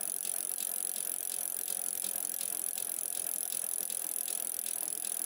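Bicycle freewheel ticking as the rear wheel spins: a rapid, steady clicking over a high hiss.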